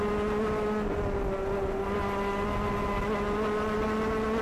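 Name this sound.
kart engine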